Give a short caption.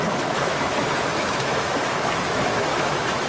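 Shallow stream flowing steadily over rocks.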